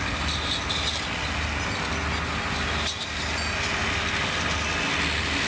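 Loud steady machine hum with a low throb that pulses about one and a half times a second, over a constant hiss; it dips briefly about two and a half seconds in.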